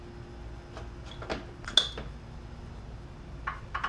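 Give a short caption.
Scattered clicks and light knocks of hard plastic and wiring being handled as bulb sockets are fitted into the back of a headlight assembly. The sharpest click.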